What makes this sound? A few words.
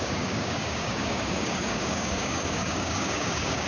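river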